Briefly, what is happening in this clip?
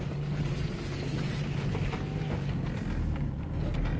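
Car engine running and tyres rolling over a rutted, snowy dirt track, heard from inside the cabin; the engine's hum swells and fades as the load changes.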